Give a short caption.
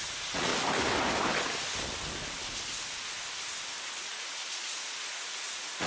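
Thunderstorm.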